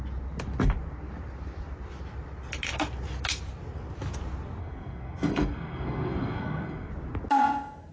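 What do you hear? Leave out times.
Scattered clicks and knocks of objects being handled and set down inside a small wooden camper cabin, over a low steady hum.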